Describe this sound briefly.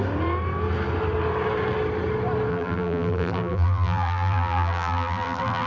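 Drift cars sliding around a track, their engines revving up and falling back again and again as the drivers work the throttle, with tyres screeching.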